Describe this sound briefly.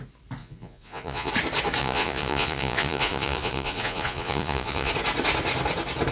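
Silver scratch-off coating on a paper scratch-off circle being scraped away with a pointed pen-like tool: a few light taps.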